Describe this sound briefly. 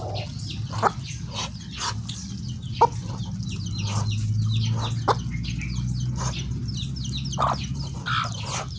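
Muscovy ducks and a hen pecking grain off bare dirt, their beaks tapping the ground in many quick clicks, with soft clucking and a low hum underneath.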